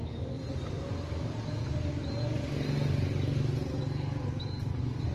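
Motor scooter engine running as it passes on the street, loudest about two and a half to three and a half seconds in, over a steady low traffic rumble.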